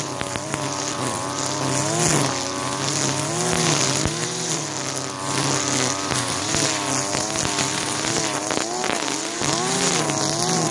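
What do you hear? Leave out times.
Gas-powered string trimmer (weed whacker) running and cutting grass and weeds down to the ground, its engine pitch rising and falling over and over as the throttle is worked, with scattered sharp clicks.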